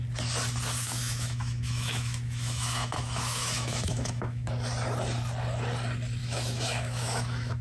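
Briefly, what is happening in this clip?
Hands rubbing and scraping over the paper pages and cover of a book close to the microphone, in irregular strokes with a few sharper taps and brief pauses.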